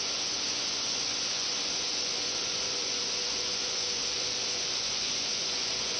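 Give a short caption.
Steady machinery noise of a PET bottle washing line: motors and gearboxes running under a loud, constant hiss, with a few steady humming tones.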